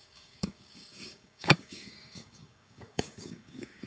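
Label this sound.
phone taps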